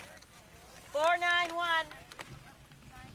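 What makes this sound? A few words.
voice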